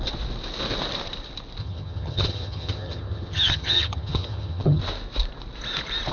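Leaves and branches rustling and twigs crackling as someone pushes through dense brush, with scattered sharp clicks and one sharp knock about five seconds in. A few short bird chirps sound about four seconds in, over a thin steady high hum.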